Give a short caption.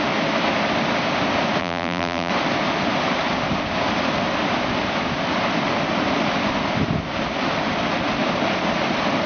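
Whitewater rapids rushing over a concrete drop.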